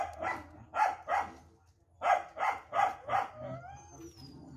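Dogs barking: two runs of sharp barks, the first a couple of pairs in the opening second and a half, the second four in quick succession a little past two seconds in. Softer rising yelps follow the barking.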